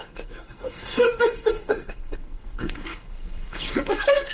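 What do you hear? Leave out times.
A man laughing in a string of short, breathy bursts of chuckling.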